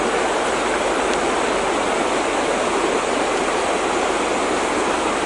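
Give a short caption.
Steady rushing noise like running water, even and unchanging.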